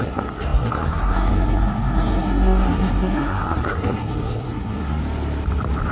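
A small boat's outboard motor running steadily, then speeding up with a rising pitch near the end.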